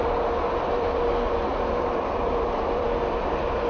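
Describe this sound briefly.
Airbus A380's four turbofan engines droning steadily on final approach, with a constant hum tone running through the noise.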